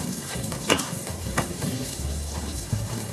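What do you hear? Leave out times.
Cicadas frying in hot canola oil in a frying pan, sizzling steadily as they are cooked until crunchy.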